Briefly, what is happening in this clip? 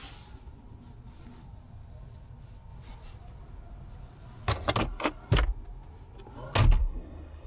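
Keys and key fob handled inside a car's cabin.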